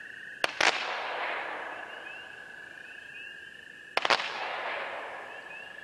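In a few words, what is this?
fireworks cake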